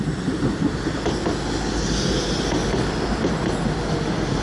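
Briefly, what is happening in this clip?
A diesel multiple-unit passenger train passing close by: a steady engine hum under the running rumble, with the wheels clicking sharply over rail joints and points in irregular clusters.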